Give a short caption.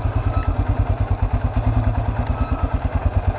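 A few short knocks.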